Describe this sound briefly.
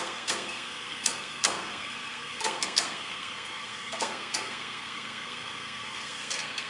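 A wide steel band-saw blade clanking and knocking at irregular intervals as it is worked through a tensioning (stretcher) roll, over a steady machine hum.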